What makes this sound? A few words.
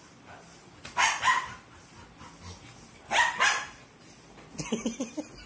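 dog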